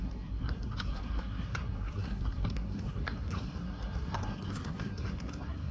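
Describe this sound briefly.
Swimming pool water trickling and lapping, with many small splashes and a steady low rumble underneath.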